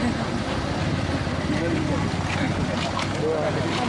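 Indistinct voices of several people talking over a steady low rumble, with a few faint clicks.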